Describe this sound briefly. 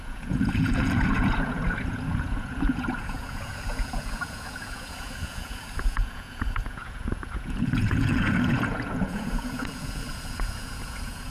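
Scuba diver breathing underwater.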